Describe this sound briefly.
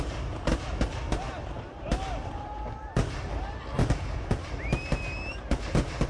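Vedikkettu fireworks display.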